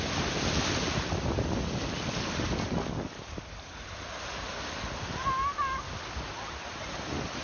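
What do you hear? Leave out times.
Sea surf washing in the shallows, with wind buffeting the microphone.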